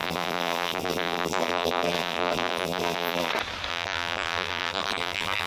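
Rain pattering densely on a surface, made of many overlapping drop clicks. About three and a half seconds in it cuts off abruptly to a quieter background with scattered single ticks and pops.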